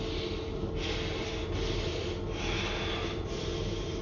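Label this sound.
breathing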